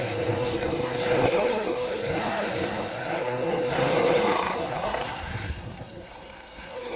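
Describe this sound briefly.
Rescue helicopter hovering overhead during a cable hoist: steady rotor noise with a high turbine whine.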